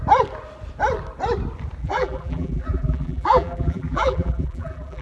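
A dog barking repeatedly, about six short barks spaced unevenly.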